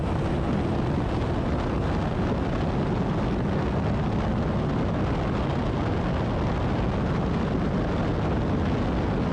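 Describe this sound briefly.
Unlimited hydroplane's turbine engine running at racing speed, heard onboard as a steady loud roar, mixed with the rush of wind and water.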